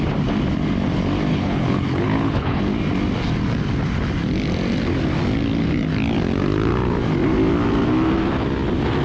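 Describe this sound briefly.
Yamaha YZ450FX's single-cylinder four-stroke engine under hard riding on a motocross track, its pitch repeatedly rising and falling as the rider accelerates and shifts.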